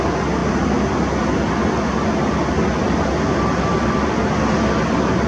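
Steady low rumble of city traffic noise, even throughout with no distinct events.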